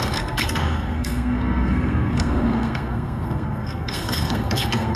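Scattered light metal clicks and taps as the presser-foot parts of a Yamata FY-335A walking-foot cylinder-bed sewing machine are handled, over a steady low hum.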